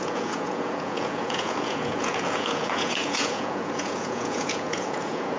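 Small paper medication packets and the kit's plastic pockets crinkling and rustling as they are handled, with a few light clicks scattered through; the sharpest comes a little over two and a half seconds in.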